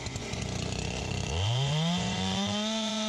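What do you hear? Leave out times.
Modified Makita/Dolmar 7900 79cc two-stroke chainsaw with a 24-inch bar, running at high revs, dropping back and being blipped near idle.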